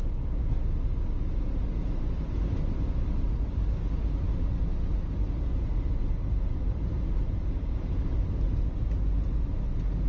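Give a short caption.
Steady low rumble of a car driving along the road, its tyre and engine noise heard from inside the cabin.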